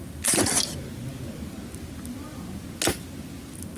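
A failed clear slime being stretched and poked by fingers: a short wet, noisy burst about half a second in, then a single sharp click about three seconds in.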